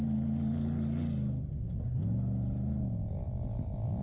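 2017 Polaris Sportsman XP 1000 ATV's twin-cylinder engine running under the rider, revs held steady for about a second and a half, then dropping and climbing again as it rides over the sand.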